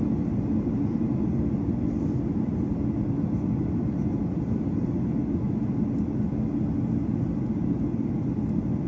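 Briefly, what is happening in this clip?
Jet airliner cabin noise on descent: the steady low rumble of the engines and airflow heard through the cabin.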